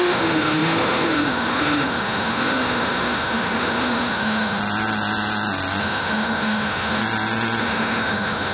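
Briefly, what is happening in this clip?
Small Cox model glow engine being restarted: a few short pops and sputters.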